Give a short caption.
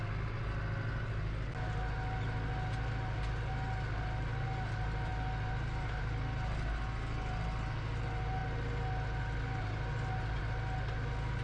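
New Holland TD85 tractor's turbocharged diesel engine running steadily under load while pulling a disc harrow through plowed soil, heard from inside the cab.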